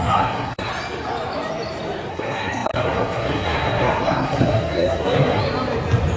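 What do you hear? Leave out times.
Basketball game in a large gym: the ball bouncing on the hardwood floor and players' feet moving, with voices of players and spectators echoing through the hall.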